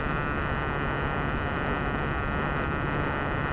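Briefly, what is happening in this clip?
Radio-controlled Wild Hawk model airplane in flight, heard from a camera mounted on it: the motor and propeller run steadily under heavy wind rush on the microphone.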